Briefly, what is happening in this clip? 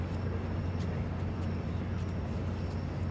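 Steady low hum and rumble of background noise, unchanging throughout, with faint rapid ticking high in pitch.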